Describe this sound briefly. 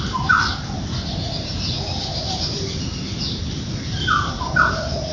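Birds calling.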